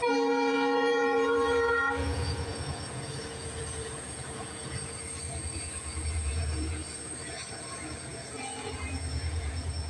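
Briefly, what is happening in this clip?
Diesel locomotive horn sounding two long blasts.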